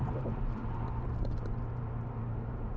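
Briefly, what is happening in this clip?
Hyundai Veloster N's turbocharged 2.0-litre four-cylinder engine and exhaust heard from inside the cabin at highway speed, over tyre and road noise.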